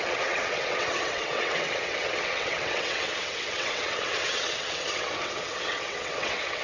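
Mutton pieces, tomatoes and whole spices sizzling steadily in mustard oil in a steel pressure cooker as they are stirred with a spatula: the bhuna stage, the meat being fried until the tomatoes cook down to a paste.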